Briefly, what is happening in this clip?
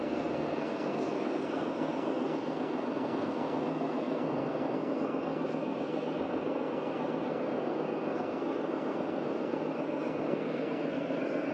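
Radio-controlled scale model vehicles running.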